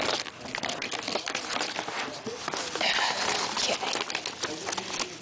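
A folded playmat being unfolded and handled close to the microphone: crinkling and rustling with many sharp ticks, and a longer swish about two and a half seconds in.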